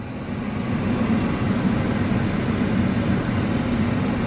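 A steady whooshing hum like a running fan. It builds over the first second and then holds even.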